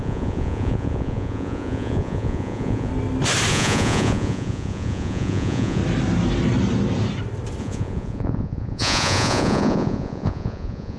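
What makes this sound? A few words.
missile launch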